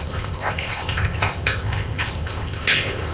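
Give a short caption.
Puppy eating from a stainless steel bowl on the floor: many small clicks of chewing and licking.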